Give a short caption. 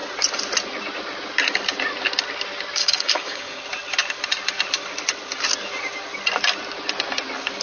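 Irregular clicks, taps and light metallic knocks of a screwdriver, screws and the sheet-metal case of a cassette deck being handled during reassembly.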